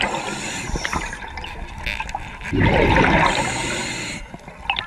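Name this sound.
water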